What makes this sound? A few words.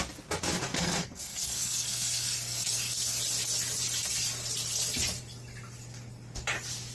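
water tap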